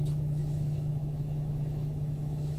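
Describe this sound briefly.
Steady low hum of a yacht's onboard machinery, heard inside a cabin.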